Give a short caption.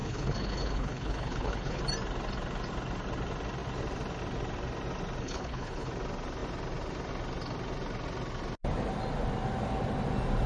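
Steady rumble of idling and slow-crawling cars, trucks and buses in a traffic jam, heard from inside a car.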